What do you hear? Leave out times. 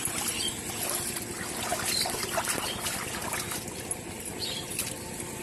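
Light splashing in shallow pond water and rustling of water-hyacinth leaves as a man works his hands in the water and moves through the plants, in scattered short bursts over a faint steady background.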